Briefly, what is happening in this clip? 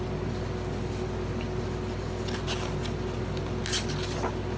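Sheets of printed craft paper being handled and leafed through.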